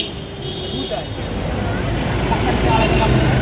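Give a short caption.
Busy street ambience.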